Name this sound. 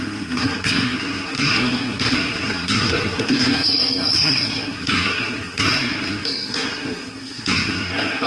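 basketball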